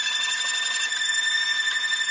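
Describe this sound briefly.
Random orbital sander running with a steady high whine as it sands a plywood axe handle.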